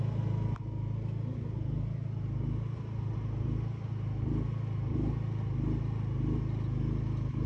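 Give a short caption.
Bajaj-M 10000 PS 10 kVA petrol generator engine running steadily and loudly.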